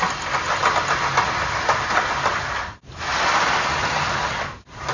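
Cordless horizontal blinds being pulled down by the bottom rail: the slats rattle with many small clicks as they unstack. The sound cuts out abruptly twice, for a moment each time.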